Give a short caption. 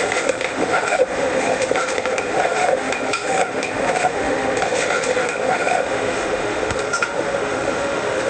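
Tomato paste sizzling in hot oil and spices in a pressure cooker pan, while a steel spatula stirs it with repeated scraping and clinking against the metal pot.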